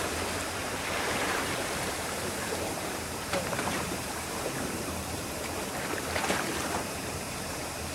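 Boat underway at sea: a steady rush of wake water and wind over the low, even drone of its engine.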